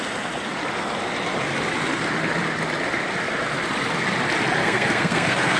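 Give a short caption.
Stream water rushing and splashing over boulders below a small waterfall.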